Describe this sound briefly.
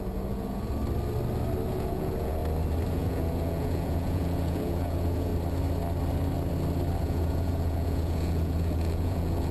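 A TL Sting light aircraft's Rotax 912 engine and propeller, heard from inside the cockpit.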